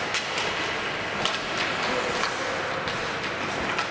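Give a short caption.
Ice hockey game sound in an indoor rink: a steady wash of skating noise with frequent sharp clicks and knocks of sticks and puck, and scattered voices.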